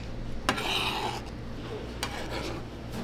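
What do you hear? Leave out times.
Metal ladle stirring and scraping through thick tteokbokki sauce in a large pan: several wet swishing scrapes.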